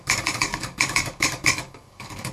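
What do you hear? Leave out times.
Red 1960 Brigitte manual typewriter being typed on.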